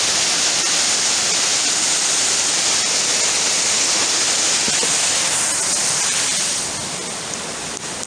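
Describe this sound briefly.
Waterfall pouring into a rocky stream: a loud, steady rush of white water.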